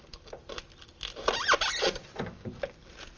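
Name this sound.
pick tool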